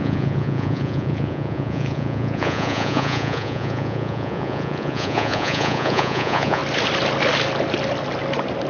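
A hooked salmon thrashing and splashing in shallow water at the river's edge, louder in the second half, over the rush of the river. A steady low motor hum runs underneath and fades out near the end.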